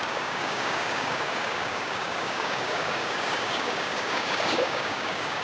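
Small waves washing up on a sandy shore: a steady hiss of surf that swells briefly about five seconds in.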